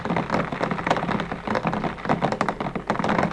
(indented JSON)
{
  "title": "Troon, Camborne, Cornwall, UK - Rain On The Window From Inside",
  "date": "2015-08-05 02:00:00",
  "description": "Recorded inside, this is the rain hitting the window. Recorded using DPA4060 microphones and a Tascam DR100.",
  "latitude": "50.20",
  "longitude": "-5.28",
  "altitude": "168",
  "timezone": "Europe/London"
}